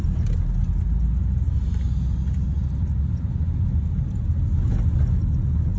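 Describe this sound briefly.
Interior noise of a car driving on a rough dirt road: a loud, steady low rumble of tyres and engine heard inside the cabin, with a few faint knocks.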